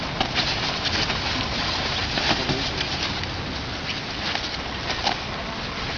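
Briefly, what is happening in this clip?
Puppies scrabbling and rustling on the fabric of a play tunnel: scattered light scratches and crinkles over a steady background hiss.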